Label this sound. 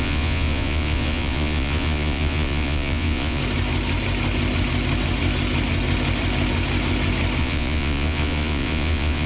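car engine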